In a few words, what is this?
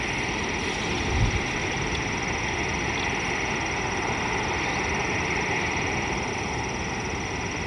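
outdoor ambience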